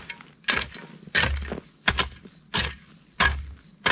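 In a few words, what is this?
hoe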